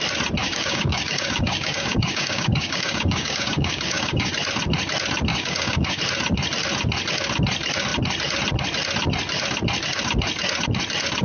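Automatic 3-ply mask earloop welding machine running: a steady rush of mechanical noise that beats in an even rhythm about three times a second, with a low knock on each cycle.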